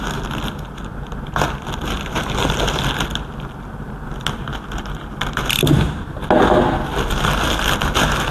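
Plastic bag being opened: crinkling and rustling with scattered sharp crackles, busier and more continuous in the last few seconds.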